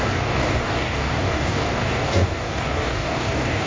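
Nissan X-Trail T30 engine idling steadily, running smooth with a new alternator pulley and alternator bearing fitted. There is a single brief knock about two and a half seconds in.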